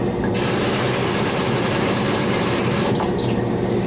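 Shaving brush being swirled briskly against a bowl to build lather: a rapid scratchy swishing that starts just under half a second in and stops about two and a half seconds in.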